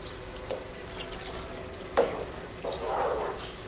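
A spatula stirring rice through water and milk in a large aluminium pot: soft sloshing of the liquid, with a few sharp knocks of the spatula against the pot, the loudest about halfway through and at the very end.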